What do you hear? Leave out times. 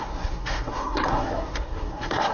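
Tennis rally.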